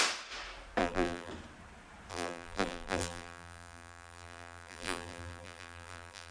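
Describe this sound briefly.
Metal hand tools and parts clanking and knocking against an Aisin AW450-43LE transmission during teardown.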